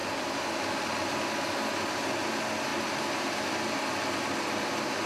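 A 1943 Brown & Sharpe No. 2 Plain milling machine running, its motor and gearing turning the spindle of the horizontal-swung head: a steady mechanical whir with several steady tones.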